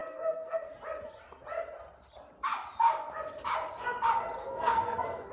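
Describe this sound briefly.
Brown-and-white dog whining and yipping, a quick run of short pitched cries one after another.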